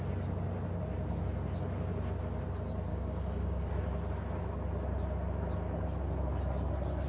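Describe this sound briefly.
Low, steady engine rumble with a hum of several tones, slowly growing louder over the half-minute.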